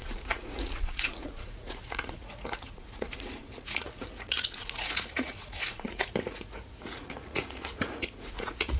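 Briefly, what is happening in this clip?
Close-miked eating sounds: a person biting and chewing crunchy food, with many short, sharp crackles and crunches.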